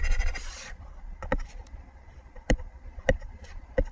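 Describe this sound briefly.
Pen stylus scratching and tapping on a touchscreen as handwriting is written, picked up by the microphone.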